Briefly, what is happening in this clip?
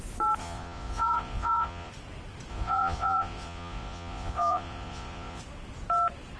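Telephone keypad touch-tones (DTMF): eight short two-tone beeps at uneven intervals as the eight-digit date 02012006 is keyed into an automated phone menu.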